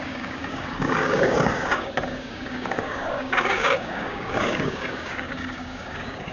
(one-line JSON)
{"title": "Berlin, Gleisdreieck", "date": "2011-11-12 13:15:00", "description": "skaters excercising. the huge and fascinating area at Gleisdreieck is slowly developed into a park.", "latitude": "52.50", "longitude": "13.37", "altitude": "39", "timezone": "Europe/Berlin"}